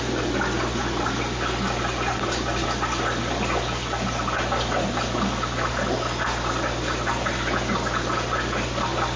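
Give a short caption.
Aquarium sponge filters bubbling steadily over a low hum.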